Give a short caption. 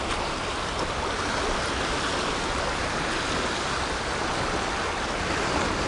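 Steady rush of choppy sea water, with wind rumbling on the microphone.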